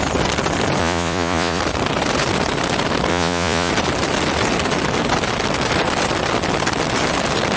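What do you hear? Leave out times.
MiniMax ultralight's Hirth F-33 single-cylinder two-stroke engine running at low power while taxiing on grass, with wind noise on the microphone.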